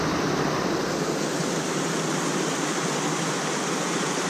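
Rushing water of a small stream cascade, a steady even hiss.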